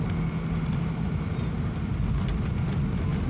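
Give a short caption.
Cabin noise of a jet airliner on final approach: a steady engine drone with a held tone.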